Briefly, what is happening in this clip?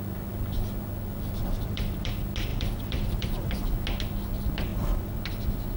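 Chalk writing on a chalkboard: a string of faint, short taps and scratches as the chalk forms letters, over a low steady hum.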